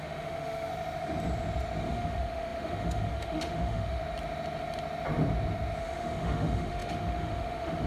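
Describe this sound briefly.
Handling noise from assembling a barber chair: the chrome armrest frame and hardware are fitted to the padded seat, with a few sharp knocks and short rustling bursts over a steady background hum.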